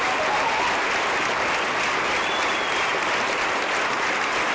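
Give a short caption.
A large audience applauding: many people clapping together in a steady, sustained ovation.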